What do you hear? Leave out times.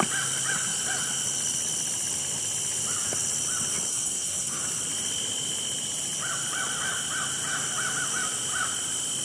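Birds calling in repeated runs of short harsh notes, likely crows cawing, over a steady high-pitched drone of insects.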